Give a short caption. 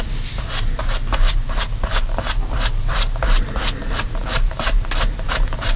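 Small paintbrush dabbing and stroking watercolour onto a paper journal page in many short, quick strokes.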